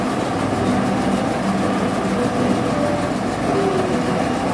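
Steady low background noise: room tone with a faint hum.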